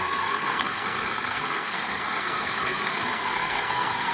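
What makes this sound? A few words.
toy motor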